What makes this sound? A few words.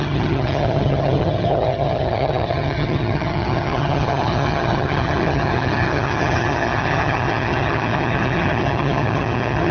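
jet engine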